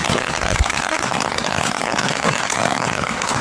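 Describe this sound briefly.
A long string of firecrackers going off, a rapid, continuous crackle of bangs that never pauses.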